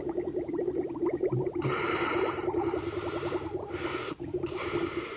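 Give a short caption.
Air blown through a drinking straw into a glass of milk.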